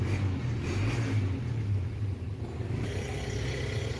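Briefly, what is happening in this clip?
A motor vehicle engine running close by, a steady low drone, over general street noise.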